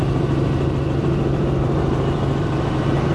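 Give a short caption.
Helicopter in flight heard from inside the cabin: the engine and rotor make a loud, steady drone with a deep even hum that holds throughout.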